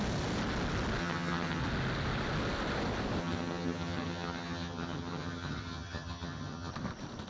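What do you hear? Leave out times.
Onboard audio from a camera under a large turbine-powered model jet (a giant-scale VC-10 with four Wren Super Sport turbines) rolling on the runway: a broad rush of turbine noise and air that builds steadily in level.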